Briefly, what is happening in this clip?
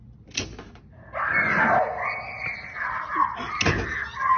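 A hand slapping into a face with a loud cry. After a quiet stretch come sharp clicks of circuit breaker switches.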